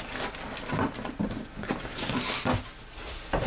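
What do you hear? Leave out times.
Cardboard model-kit box being opened by hand: the lid coming off and the inner card flap lifted, with scattered taps, scrapes and rustles of the card.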